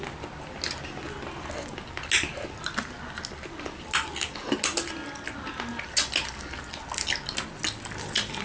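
Close-up mouth sounds of people eating fried tilapia by hand: chewing and biting, with sharp, irregular clicks and smacks scattered through.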